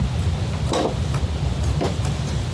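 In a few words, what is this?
slime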